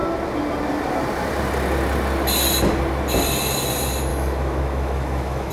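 KiHa 40 diesel railcar pulling into a station platform. The engine rumbles low and steady while the brakes or wheels squeal high three times as it slows.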